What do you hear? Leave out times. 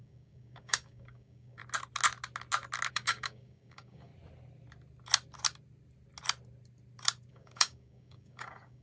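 Irregular sharp plastic clicks, knocks and short rattling scrapes from a Fisher-Price Animal Box activity cube being handled and worked.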